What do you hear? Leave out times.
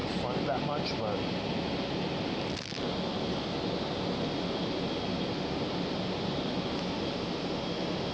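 Steady engine and road noise inside a 2018 Gillig Low Floor transit bus under way.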